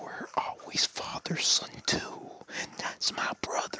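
A man's voice whispering and speaking in short broken phrases, the words not clear enough to make out.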